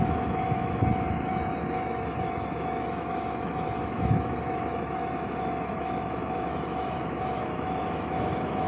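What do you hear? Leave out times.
Japanese railway level-crossing alarm ringing steadily.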